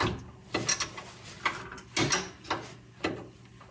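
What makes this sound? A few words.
control lever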